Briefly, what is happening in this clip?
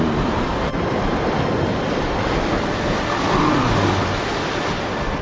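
Sea surf breaking and washing over coastal rocks, a steady rushing wash.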